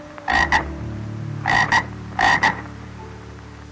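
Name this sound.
frog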